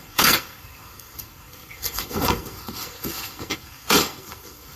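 Machete chopping through large cassava roots: two sharp chops, one just after the start and one about four seconds in, with softer knocks between them.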